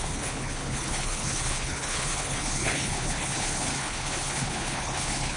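Heavy truck's diesel engine running steadily, with a constant hiss.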